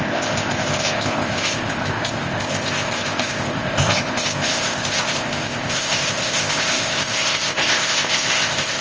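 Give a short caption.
Kitchen exhaust fan running with a steady hum, with the occasional crackle of a plastic noodle packet being handled.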